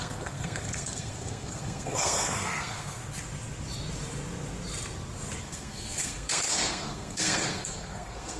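Hand-work noises under a car at the 7-speed DSG gearbox as a removed part is taken off and handled: a short rustle about two seconds in, then a sharp knock about six seconds in and a smaller one a second later.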